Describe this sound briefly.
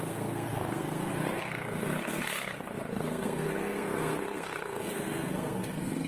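Motorcycle engine of a homemade fogging machine, running loud. Its exhaust is fed with diesel mixed with fogging insecticide, which it burns into smoke.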